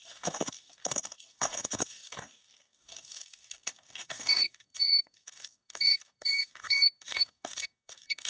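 Soil and small stones scraping and rattling as the hole is dug by hand, then an orange handheld metal-detector pinpointer probed into the hole, giving short, high, irregularly spaced beeps from about four and a half seconds in: the pinpointer signalling metal in the hole.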